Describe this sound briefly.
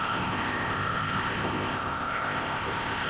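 Hydraulic excavator's diesel engine running, with its travel alarm giving a steady repeated beep throughout.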